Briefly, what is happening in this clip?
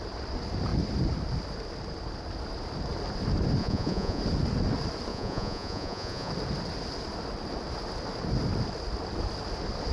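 Wind buffeting the microphone of a camera mounted on a windsurf board, with water lapping and splashing against the board as it sails slowly in light wind.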